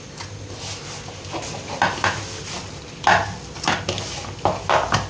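Hands kneading soft wheat-flour dough mixed with grated radish in a plastic bowl. From about two seconds in come irregular soft pats and knocks as the dough is pressed and turned against the bowl.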